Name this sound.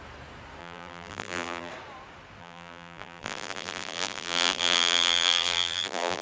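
fireworks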